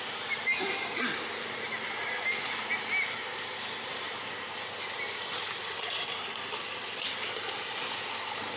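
Steady outdoor background hiss. A few faint, short high chirps come in the first three seconds, and a couple of soft clicks follow later.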